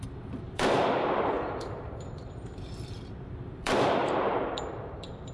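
Two handgun shots about three seconds apart, each echoing for about a second in an indoor range. Light metallic clinks of spent brass casings follow each shot.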